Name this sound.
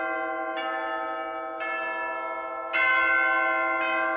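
bell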